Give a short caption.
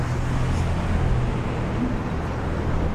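Road traffic: vehicle engines running with a steady low hum over road noise.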